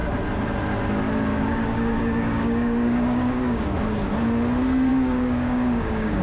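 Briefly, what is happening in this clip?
Rally car engine heard from inside the cabin while driven hard on a gravel stage.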